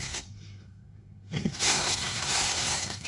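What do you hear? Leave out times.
Scattered scrapes and clicks of a utensil working a bowl of cream mixture by hand.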